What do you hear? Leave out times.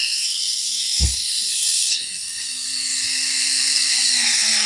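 High-speed handheld rotary tool whining steadily as its spinning cut-off disc, and later an abrasive wheel, grinds against a metal lighter part clamped in a vise.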